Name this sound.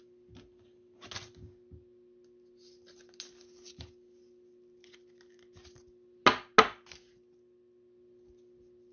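card holder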